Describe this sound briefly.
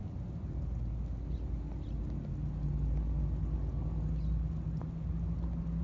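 Steady low engine hum.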